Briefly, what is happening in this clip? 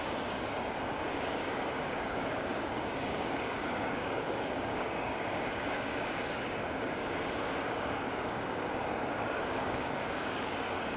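Steady turbine noise from a Royal Air Force Airbus A400M Atlas on the ground: an even, loud rush with a thin high whine over it.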